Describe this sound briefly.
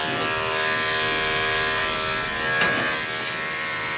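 Electric dog-grooming clippers running with a steady buzz as they clip a Scottish terrier's coat, with a few light clicks along the way.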